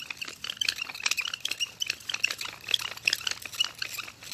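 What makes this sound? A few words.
animal calls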